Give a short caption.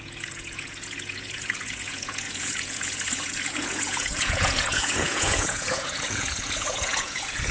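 Water pumped up a hose pouring and splashing down a plastic gutter into a tub.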